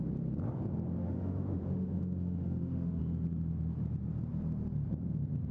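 Harley-Davidson V-Rod Muscle's liquid-cooled V-twin with Vance & Hines Competition Series slip-on exhausts, running at a steady cruise under way in a road tunnel, heard from the rider's helmet.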